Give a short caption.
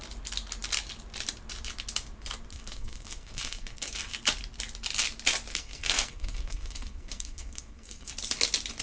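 Foil Pokémon booster pack wrappers crinkling as the packs are handled and shuffled, in irregular rustling spurts.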